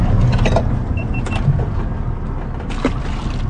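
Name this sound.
outboard motor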